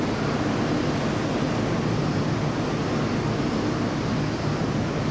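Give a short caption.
Steady running noise of a moving road vehicle: a constant low engine hum under even road noise.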